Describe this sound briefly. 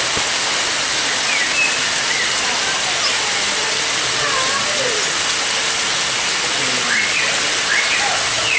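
Small birds chirping in short, falling notes over a steady hiss of running water.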